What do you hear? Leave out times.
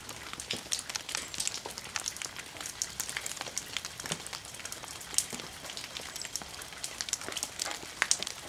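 Raindrops falling into a small garden pond and onto ivy leaves.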